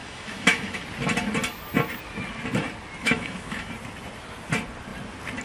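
A wooden stick scraping and knocking against a small cast iron skillet as eggs are stirred and scrambled, in irregular clicks and scrapes.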